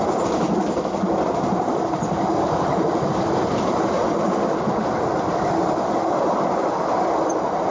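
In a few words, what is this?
freight train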